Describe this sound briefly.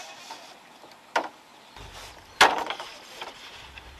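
Four sharp knocks or chops.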